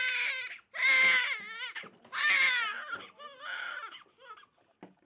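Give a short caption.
Newborn baby crying.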